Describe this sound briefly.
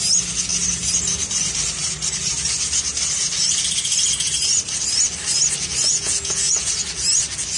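Nestling birds begging for food.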